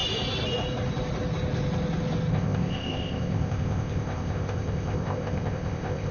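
Tractor engine running steadily: a loud, even low rumble with a steady hum.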